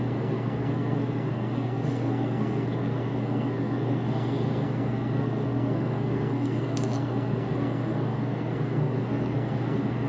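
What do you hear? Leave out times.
Steady low hum with room noise and a few faint clicks.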